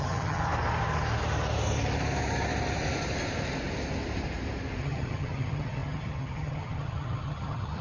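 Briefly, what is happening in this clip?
Freight train led by diesel locomotives with a road slug set, running past with a low engine drone.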